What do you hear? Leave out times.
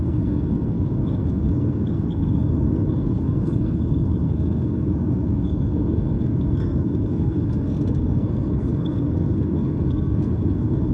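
Steady cabin roar of a Boeing 737-800 in its climb after takeoff: its CFM56-7B turbofan engines and the rushing airflow heard from a window seat over the wing, with a faint steady high whine.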